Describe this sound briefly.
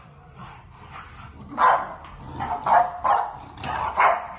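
English bulldogs barking at each other in short sharp barks while squabbling face to face.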